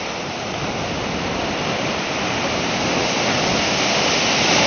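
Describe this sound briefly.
Sea surf breaking and washing up a pebble beach.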